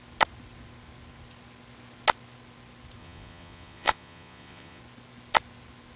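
Computer mouse button clicking as lines are drawn on screen: four sharp clicks spaced about 1.7 s apart, each followed by a much fainter click, against near silence.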